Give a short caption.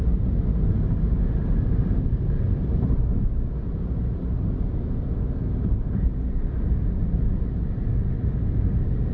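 Ford Fiesta 1.0 EcoBoost three-cylinder turbo petrol car driving at speed, a steady rumble of engine and road noise with a faint steady whine. The engine runs normally, its lost performance restored by repair.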